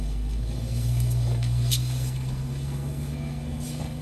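Car engine running, heard from inside the cabin as a steady low hum that swells slightly about a second in. A few faint clicks sit on top of it.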